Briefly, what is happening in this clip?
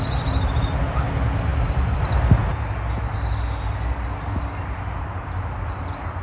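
Birdsong in the dawn chorus: several birds singing high, rapid trills and repeated phrases over a steady low background rumble.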